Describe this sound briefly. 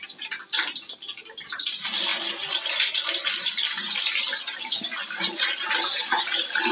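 Hot cooking oil in a wok crackling faintly.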